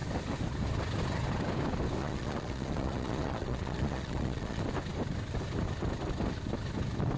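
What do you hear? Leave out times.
English Electric Class 20 diesel locomotive running at the head of the train, its engine's steady drone mixed with the rumble of the coach wheels on the track, heard close from the open window of the coach behind it.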